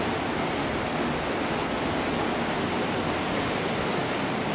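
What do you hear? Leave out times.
Hurricane wind and heavy rain: a steady, loud rush of noise, with wind striking the microphone.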